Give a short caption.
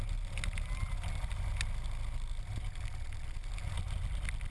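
Harley-Davidson V-twin motorcycle engine running steadily as the bike cruises on a wet road.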